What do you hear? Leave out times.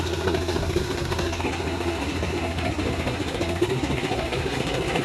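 Swaraj 744 FE tractor's three-cylinder diesel engine idling steadily.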